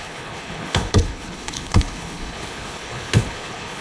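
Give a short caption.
Machete blade chopping into a wooden stick.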